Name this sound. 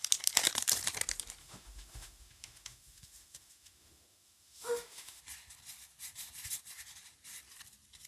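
foil wrapper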